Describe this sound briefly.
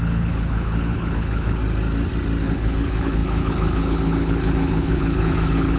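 2005 Honda CBR1000RR Fireblade's inline-four engine idling steadily.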